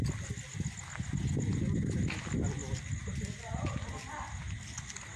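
Indistinct voices over uneven low rumbling bursts.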